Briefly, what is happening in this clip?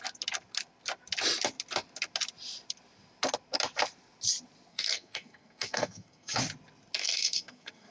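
A small screwdriver backing screws out of a laptop's plastic bottom case: irregular light clicks, taps and short scratchy scrapes of the metal tip on screw heads and plastic.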